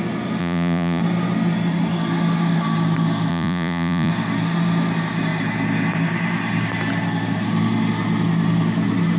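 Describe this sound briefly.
1969 Buick Riviera GS's 430 V8 idling steadily through Flowmaster mufflers, a low, even exhaust note with no revs.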